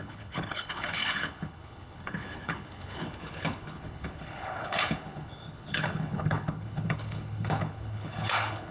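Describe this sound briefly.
Steel and cast-iron parts of an antique lathe headstock clinking and clanking as the spindle and its gears are handled and fitted, with a long steel rod worked into the spindle. The sound is a series of sharp metallic knocks with a ringing tone, plus a few short scraping rubs.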